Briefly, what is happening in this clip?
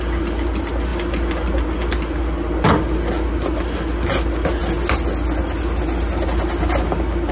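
Small stiff-bristled brush scrubbing a screwdriver handle wet with Simple Green cleaner.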